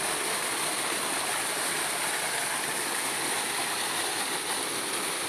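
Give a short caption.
Steady rush of a waterfall's falling water.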